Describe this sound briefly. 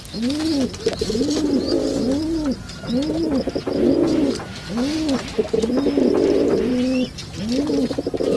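A dove cooing on and on.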